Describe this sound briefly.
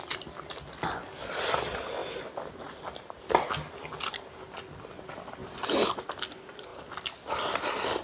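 Two people eating rice with egg bhurji by hand from steel plates: faint chewing and mouth sounds, with scattered small clicks.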